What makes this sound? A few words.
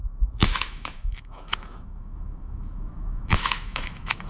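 airsoft gun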